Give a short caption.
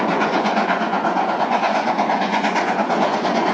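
Great Western steam locomotive approaching and passing with its train of coaches.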